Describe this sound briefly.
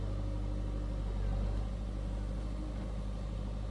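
Heavy diesel machinery engine running steadily, with a few sharp knocks and clatters.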